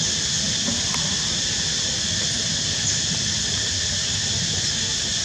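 Steady, high-pitched chorus of insects, with a couple of faint ticks about a second and three seconds in.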